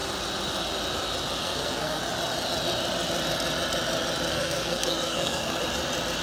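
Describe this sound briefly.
Model freight train running along the layout's track.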